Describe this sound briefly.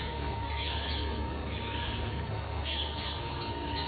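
Small forest songbirds calling: quick, short whistled notes and warbles that sweep up and down in pitch, in several clusters.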